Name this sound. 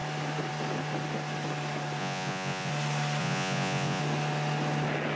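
outboard motor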